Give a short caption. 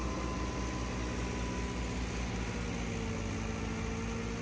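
Massey Ferguson 375 tractor's diesel engine running steadily under load, belt-driving a wheat thresher, together with the hum of the thresher's drum. The pitch wavers slightly as the load changes.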